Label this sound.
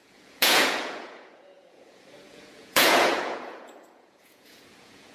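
handgun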